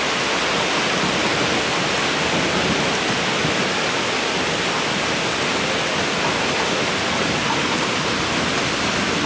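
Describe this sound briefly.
Steady, even hiss of heavy rain falling during a rainstorm.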